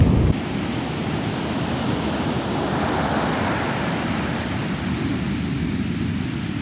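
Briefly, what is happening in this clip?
Ocean surf breaking and washing up a sandy beach.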